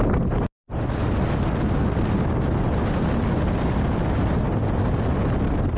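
Wind buffeting the microphone aboard a motorboat under way, over the steady noise of the engine and water against the hull. The sound cuts out completely for a split second just under a second in.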